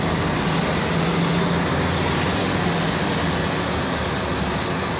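A boat's engine running with a steady low drone, heard from on board under a constant rushing noise.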